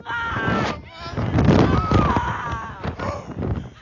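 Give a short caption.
A young man and woman screaming and laughing as a slingshot ride launches them into the air.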